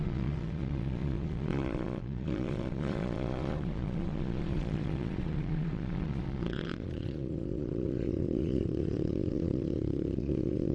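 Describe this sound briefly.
Off-road vehicle engine running under way on sand, its pitch falling and climbing as the throttle is worked.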